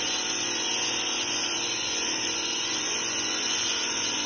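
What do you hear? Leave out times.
Masonry chop saw's blade grinding through an 8-inch concrete block, a loud, steady, high hiss.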